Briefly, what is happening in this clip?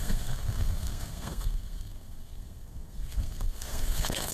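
Hands squeezing and stretching soft slime, giving wet crackles and small air-bubble pops.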